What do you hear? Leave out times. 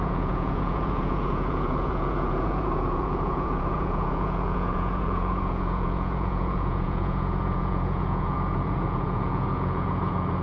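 High-mileage pickup truck engine, over 501,000 miles, idling steadily with the hood up, heard close to the engine bay. A steady whine sits above the engine's low hum, and the engine runs evenly.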